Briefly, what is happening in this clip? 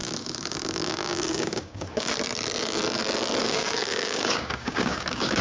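Handling noise of wood: creaks and rubbing as the piano case and its hinged lid are worked.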